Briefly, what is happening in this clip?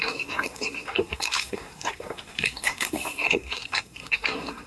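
Close-miked chewing of a mouthful of black bean noodles.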